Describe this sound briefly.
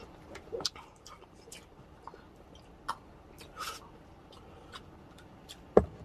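Close-miked eating and drinking sounds: chewing, lip smacks and gulps of water from a glass mug, with scattered small clicks.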